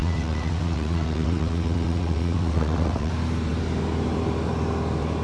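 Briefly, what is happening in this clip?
Cessna 172 Skyhawk's piston engine and propeller droning steadily in flight, heard inside the cabin.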